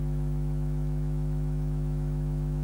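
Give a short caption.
Steady electrical mains hum, a low drone with a buzz of overtones that never changes, on the soundtrack of a silent home movie.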